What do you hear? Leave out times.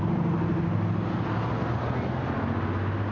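Strong wind rushing over the microphone.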